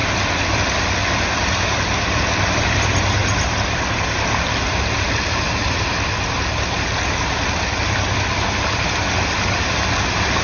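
Steady rushing noise of a flooded creek running high over its banks, with a constant low rumble underneath. A brief knock comes near the end.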